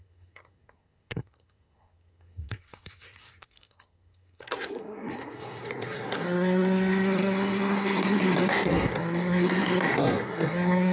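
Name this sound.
Nerf blaster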